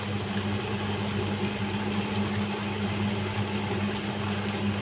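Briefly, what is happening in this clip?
A pot of chicken stew simmering, its sauce bubbling steadily, over a steady low hum.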